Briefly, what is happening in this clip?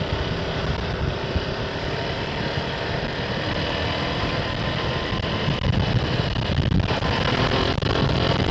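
Motorcycle engine running while riding, picked up by an action camera's built-in microphone along with wind and road noise.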